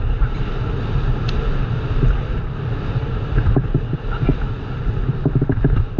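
Wind buffeting the microphone over the steady rumble of a bicycle riding a rough trail at speed, with scattered knocks and rattles from the bike as it jolts over bumps.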